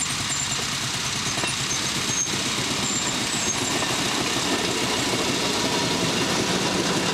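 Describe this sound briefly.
Small gasoline engines of several railway motorcars (speeders) running with a rapid, even putter as the cars move off along the track.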